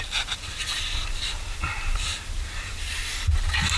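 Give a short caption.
A canyoneer breathing hard while getting onto a rappel rope.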